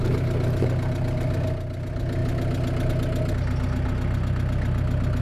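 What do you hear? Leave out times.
Toyota Hilux diesel engine running steadily at low revs as the ute crawls over steep, rocky ground.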